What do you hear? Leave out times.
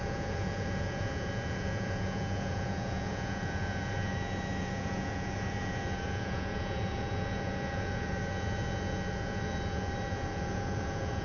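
Cabin noise of an Alouette III (IAR-316B) helicopter in cruise flight: the Turbomeca Artouste turboshaft's steady whine, made of several high tones, over a constant low drone.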